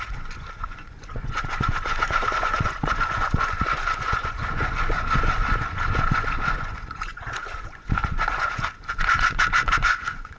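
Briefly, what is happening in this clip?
Gravel-washing screen being dunked and shaken in a water trough: water sloshing, with gravel grinding and rattling on the wire mesh in long swells.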